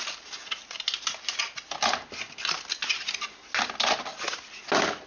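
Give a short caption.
Cardboard packaging and plastic inlay strips being handled: the thin card rubs and flexes while the plastic strips click and clatter as they are pulled out and dropped into a box.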